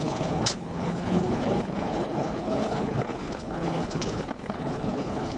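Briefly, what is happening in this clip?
Police patrol car driving on a wet road: engine and tyre noise.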